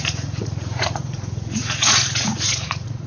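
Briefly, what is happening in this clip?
Scattered short crackles and rustles of dry leaf litter as macaques shift about.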